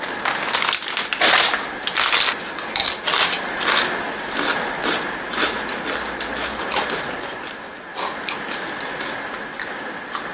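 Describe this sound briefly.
Close-up chewing of crispy kettle corn popped-corn chips.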